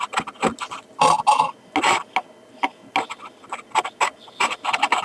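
Irregular light clicks and taps from handling the metal mechanism of a disassembled film camera, a dozen or more small sharp ticks at uneven spacing.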